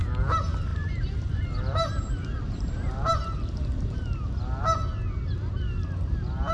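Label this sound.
goose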